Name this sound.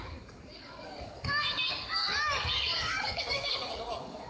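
children shouting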